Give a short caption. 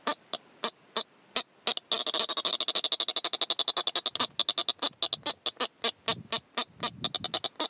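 A pair of Atlantic yellow-nosed albatrosses calling during courtship at the nest.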